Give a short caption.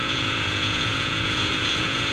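KTM 450cc single-cylinder four-stroke motocross engine under varying throttle, revving up and easing off as it pulls through soft sand, heard from a helmet-mounted camera.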